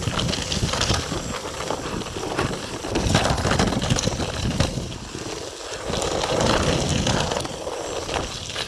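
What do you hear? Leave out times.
2018 Trek Remedy full-suspension mountain bike riding down a dirt and rock trail: tyres rolling over loose ground, with irregular knocks and rattles as the bike hits bumps and rocks.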